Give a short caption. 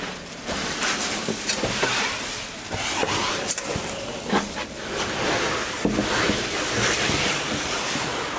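Close rustling and crackling of clothing and a plastic carrier bag rubbing on the microphone, with scattered scuffs and knocks of footsteps, as someone climbs a narrow stone stair.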